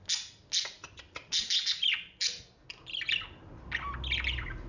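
Budgerigars calling: a quick run of short, sharp high chirps for the first two and a half seconds, then softer chattering.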